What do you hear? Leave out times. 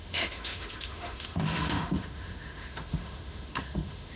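Two German shepherds scrabbling over concrete and landing on raised dog cots.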